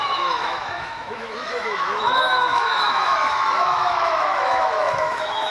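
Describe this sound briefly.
Indoor volleyball play in a large hall: the ball being hit and bouncing on the court amid many overlapping voices of players and spectators, with brief high tones now and then.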